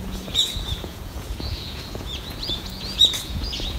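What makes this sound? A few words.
bird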